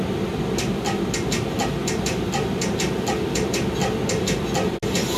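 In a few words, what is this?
ticking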